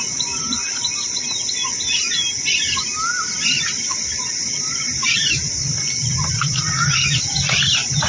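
Outdoor ambience of small birds chirping in short wavering calls over a steady high hiss. From about halfway, a low rumble and scattered clicks of handling join in and grow busier near the end.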